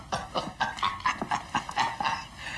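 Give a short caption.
Men laughing.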